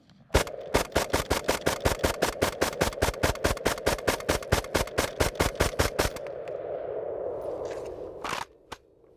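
FN FS-2000 5.56 mm bullpup rifle firing tracer rounds: a single shot, then a fast, even string of shots at about seven a second for some six seconds, followed by a lingering rumble after the last shot and one more sharp report near the end.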